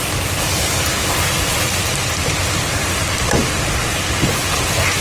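Chopped onion sizzling steadily in hot butter and olive oil in a pot, being fried until it starts to colour. A single sharp tap about three and a half seconds in.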